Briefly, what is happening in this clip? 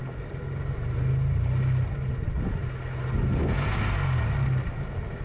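Toyota Hilux 4x4 driving off-road.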